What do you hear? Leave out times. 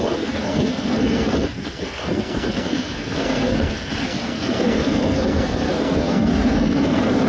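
Dog sled running over a snow trail: a steady rushing and scraping of the runners, with wind buffeting the microphone.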